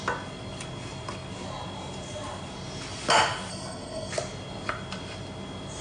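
Kitchenware knocking and clinking: a few light clicks and one sharp knock about three seconds in, over a steady low hum.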